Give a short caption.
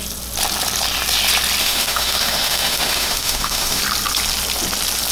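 Burger patties sizzling on a flat-top griddle.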